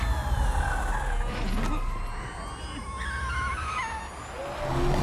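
Cars speeding through a chase, with tyres squealing in wavering, gliding screeches about one and a half seconds in and again around three seconds, over a deep, continuous rumble.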